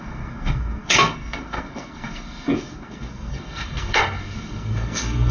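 Sharp knocks and clicks of things being handled and set down in a bicycle workshop, the two loudest about half a second in and about three and a half seconds in.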